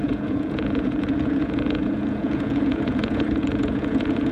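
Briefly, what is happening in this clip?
Ride-on miniature railway train running along its track: a steady drone from the locomotive's motor, with scattered sharp clicks from the wheels on the rails.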